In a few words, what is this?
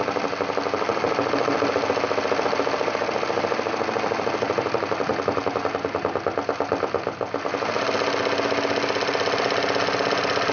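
sewing machine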